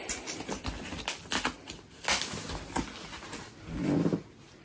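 Cardboard box being handled and its packing tape cut open with a knife: scattered taps, scrapes and knocks, the loudest a sharp knock a little after two seconds in.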